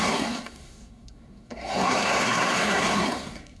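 Sewing machine stitching a zipper tape onto fabric, run in two short bursts; each time the motor speeds up and then slows down.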